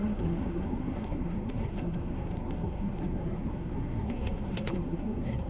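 Steady low rumble with scattered light clicks and jingles, most of them about three and a half to four and a half seconds in.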